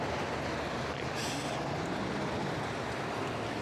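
Aniioki A8 Pro Max electric bike accelerating from a stop: steady wind noise on the microphone with road noise, and a faint hum rising in pitch as it picks up speed. There is a short hiss about one and a half seconds in.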